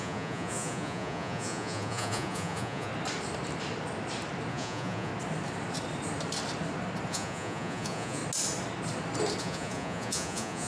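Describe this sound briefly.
Small metallic clicks and taps as a Noctua NH-D15S tower CPU air cooler and its mounting hardware are handled and fitted into a PC case.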